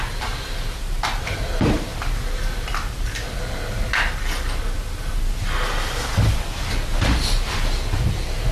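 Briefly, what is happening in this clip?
Irregular knocks, clacks and rustles of things being handled at a wood-burning stove while it is made ready to light, about a dozen separate strikes with short scraping noises between them.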